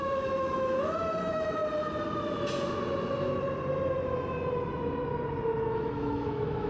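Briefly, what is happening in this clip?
Fire engine siren sounding as the pumper drives off.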